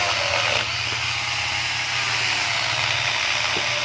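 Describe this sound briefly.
Electric angle grinder fitted with a chainsaw attachment, running continuously while it cuts mango branches.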